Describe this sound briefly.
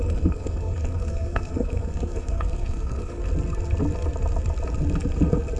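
Underwater sound through a camera's waterproof housing: a steady low rumble of moving water with scattered knocks and clicks.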